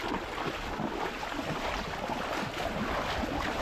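Footsteps splashing through ankle-deep seawater, irregular sloshes over gentle surf washing onto sand.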